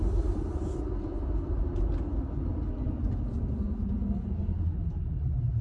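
Road vehicle driving, heard from inside the cabin: a steady low road and engine rumble, with a tone that falls gradually as the vehicle slows.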